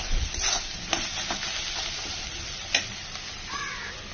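Sliced onion, tomato and capsicum masala sizzling in oil in a steel kadai, with a few sharp knocks of the spatula against the pan. The sizzle dies down gradually.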